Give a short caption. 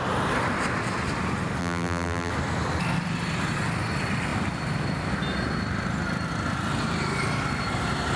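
Road traffic noise at a busy junction.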